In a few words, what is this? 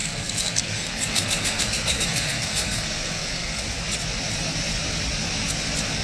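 ambience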